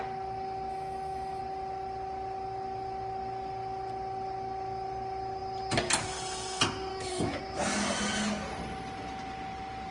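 Okuma ES-L10 CNC lathe running a program without cutting: a steady machine whine. About five and a half seconds in come a few sharp clunks as the 12-position turret indexes, and a lower tone drops away. A brief rushing whir follows as the turret slide traverses.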